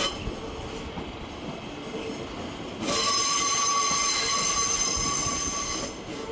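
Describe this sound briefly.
DB Regio Talent 2 electric multiple unit rolling past on the tracks: a steady rumble of wheels on rail.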